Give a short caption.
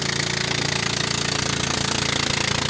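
Pump boat's engine running steadily at cruising speed, over the rush of wind and splashing water along the hull.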